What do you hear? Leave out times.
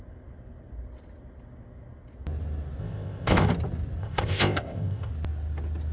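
Kioti NX5510 tractor that won't start with the key: a fast run of clicks as the key is turned.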